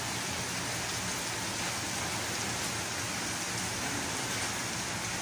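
Gentle rain falling steadily on a paved street and wet pavement, an even hiss.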